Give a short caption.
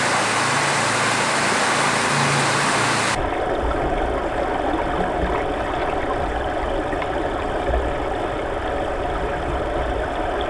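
Fast river water rushing over rocks, a steady hiss that changes tone abruptly at each cut.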